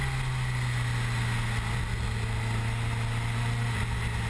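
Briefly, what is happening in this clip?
Suzuki GSX-R1000 K7's inline-four engine heard onboard at a track pace: a steady low note.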